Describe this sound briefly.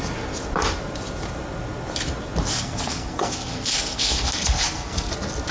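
Trading cards in clear plastic sleeves and holders handled and flipped through by hand: faint rustling, sliding and clicking.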